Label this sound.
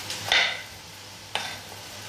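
knife chopping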